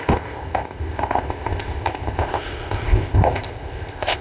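Fingers working a rubber grommet into a drilled hole, trying to pop it into place: a run of small irregular clicks and taps, over a steady low hum.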